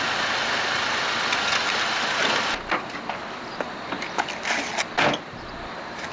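Steady background noise inside a pickup truck's cab, then a click from the door near the three-second mark and the driver's door slammed shut about five seconds in, the loudest sound.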